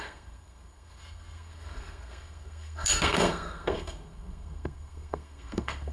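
Small handling noises: a soft breath near the start, a louder rustle about halfway, then several light knocks and taps as a tablet is set down on a wooden table and a metal-framed chair is handled.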